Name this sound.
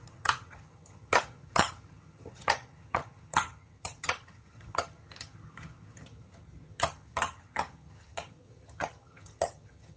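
slime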